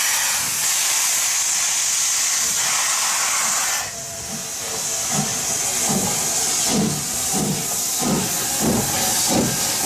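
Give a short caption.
Steam locomotive No. 58 hissing steadily, steam venting from its open cylinder cocks.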